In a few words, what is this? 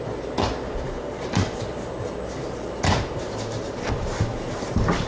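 trading cards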